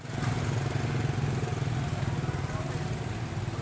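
A small engine running steadily at idle, a low even rumble, with faint voices behind it.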